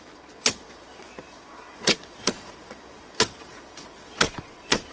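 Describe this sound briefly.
Plastic dashboard trim panels of a 2023 Toyota Tacoma being pressed back into place by hand, their clips snapping in with about seven sharp clicks at irregular intervals.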